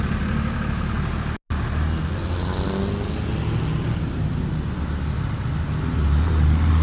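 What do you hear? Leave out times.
Diesel tractor engine and road traffic: a tractor hauling a loaded trolley rumbles past.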